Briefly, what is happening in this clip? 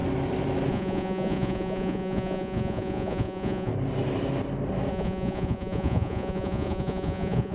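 Diesel engines of a John Deere 7350i self-propelled forage harvester and a Zetor 16145 tractor running steadily while the harvester blows chopped grass into the towed forage wagon.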